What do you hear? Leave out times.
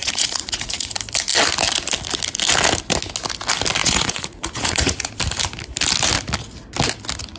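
Foil wrapper of a Panini Prizm baseball card pack crinkling and tearing as it is ripped open by hand.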